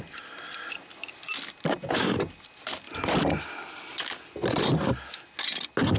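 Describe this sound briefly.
Irregular knocks, scrapes and light clinks of hand tools and materials being handled and set down close to the microphone.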